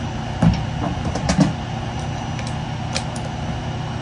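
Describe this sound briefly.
Electrical scrap being handled and taken apart: scattered knocks and clanks.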